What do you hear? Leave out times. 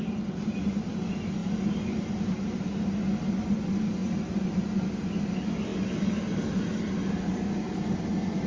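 Gas burner of a propane-fired glassblowing furnace running, a steady loud rushing noise with a low hum under it.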